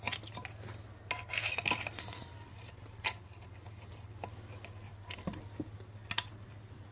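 Sharp metallic clicks and clinks in short clusters, with two sharp clicks close together near the end: a homemade pipe valve spring compressor working on a valve spring retainer in a cylinder head as the valve keepers are freed.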